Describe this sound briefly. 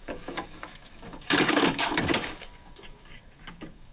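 Plastic front grille of a 1999 Subaru Forester being pulled off.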